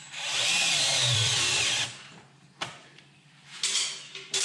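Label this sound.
cordless screwdriver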